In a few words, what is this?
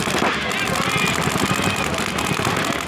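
paintball marker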